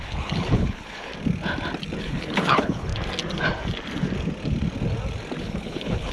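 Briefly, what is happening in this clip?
Mountain bike riding fast down a dirt singletrack: a steady rumble of tyres on dirt and wind on the microphone, with frequent clicks and knocks as the bike rattles over bumps.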